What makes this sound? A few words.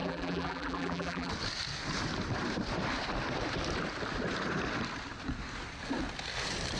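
palm fronds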